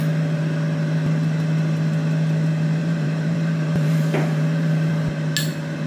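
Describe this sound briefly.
Kitchen utensils clicking and scraping against pans and a glass bowl over a steady mechanical hum.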